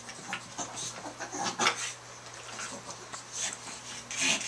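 A small dog and a ferret scuffling at play on a rug: irregular short rustling and scrabbling sounds.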